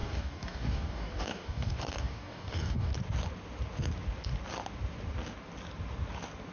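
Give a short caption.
Dry, fully roasted nkumt chunks crunched and chewed right at a clip-on microphone.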